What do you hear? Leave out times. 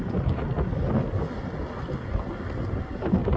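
Low, steady rumble of a harbour tugboat working through broken plate ice, with wind buffeting the microphone and a few faint irregular crackles.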